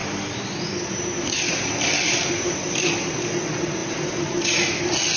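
EPE foam laminating machine running: a steady hum with a constant high whine, broken by about five short bursts of hiss.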